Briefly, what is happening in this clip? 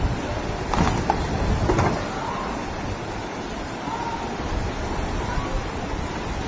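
Fast floodwater rushing down a street, a steady heavy noise of moving water.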